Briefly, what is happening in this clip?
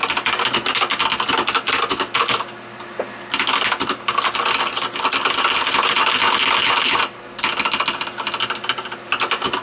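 Typing on mechanical keyboards.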